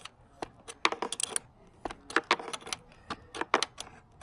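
Irregular small metallic clicks and taps, a few a second: a hex key working a screw on the scooter's handlebar brake-lever mount as it is tightened.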